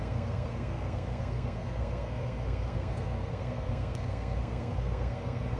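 Steady low mechanical hum with hiss, even in level throughout, with a faint tick about four seconds in.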